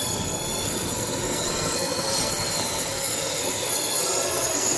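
Jb-130 model jet turbine of a radio-control F-100 taxiing, running with a steady rush and a high whine that rises in pitch to about halfway through, then falls back.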